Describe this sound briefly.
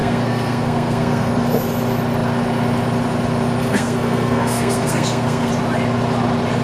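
Detroit Diesel 6V92 two-stroke V6 diesel of a 1991 Orion I bus heard from inside the passenger cabin, running with a steady drone for most of the stretch.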